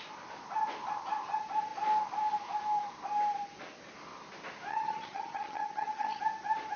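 Zebra dove (perkutut) cooing: two bouts of rapid, evenly pitched staccato notes, the first starting about half a second in and the second about four and a half seconds in, the second running into a longer held note at the end.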